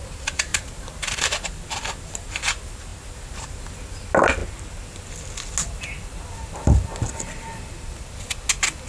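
A knife cutting a kaji nimbu lemon to squeeze for pickle: scattered small clicks and scrapes, with a sharp knock about four seconds in and a duller thump about six and a half seconds in.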